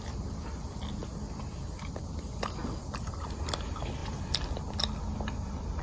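A person biting into and chewing toasted food close to the microphone, with scattered wet mouth clicks and smacks, over a steady low background rumble.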